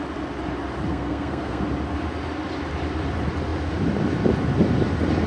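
Locomotive-hauled passenger train running along the line, a steady low rumble that grows louder as it comes nearer, with rougher loud peaks about four and a half seconds in.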